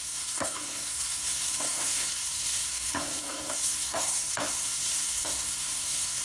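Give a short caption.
Chopped onion and garlic sautéing in hot olive oil in a non-stick frying pan.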